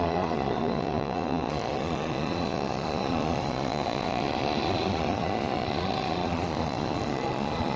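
RUPES LHR Mark II random orbital polisher running steadily, its yellow foam pad working over the paint of a car hood.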